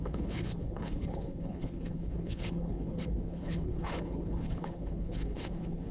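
Dry sifted sand cement crumbled and rubbed between fingers in a plastic basin: faint, scattered crunches and crackles, with a longer, louder rustle of grains near the end.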